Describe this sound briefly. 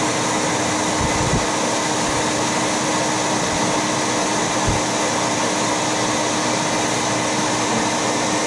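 Bee vacuum running steadily, its motor giving a constant hum and whine as the hose sucks up honey bees.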